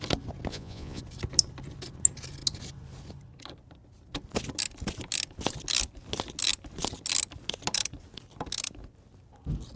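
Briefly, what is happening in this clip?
Socket ratchet clicking as it tightens the negative battery cable's bolt onto a side-post battery terminal.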